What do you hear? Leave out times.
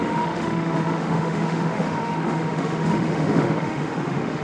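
Electric commuter train running, heard from inside the passenger car: a steady rumble of wheels on the track with a steady motor hum and whine, and a few faint clicks.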